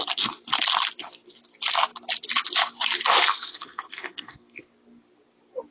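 Crinkling and tearing of a foil trading-card pack wrapper: a run of irregular scratchy rustles lasting about five seconds, then it stops.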